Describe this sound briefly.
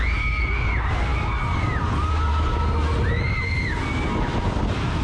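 Riders on a Schäfer Voodoo Jumper fairground ride screaming again and again, several voices overlapping in long rising-and-falling yells, over a constant heavy rumble of rushing air on the onboard camera.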